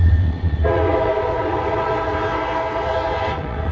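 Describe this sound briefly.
Diesel locomotive's multi-chime air horn sounding a series of long blasts, five in all with pauses between.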